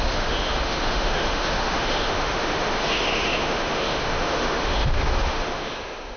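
Riverbank ambience: faint, repeated bird chirps over a steady low outdoor rumble, with a brief low swell about five seconds in. It fades out near the end.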